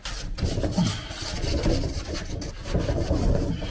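A cloth rubbing wax into the wooden frame of an old step ladder chair in uneven back-and-forth strokes. It starts about half a second in.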